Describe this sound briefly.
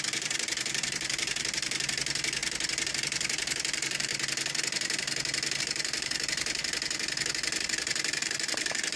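Dozens of small Axicom signal relays on a single-board relay computer switching as it runs a program at high clock speed, making fast, continuous clicking with no pauses.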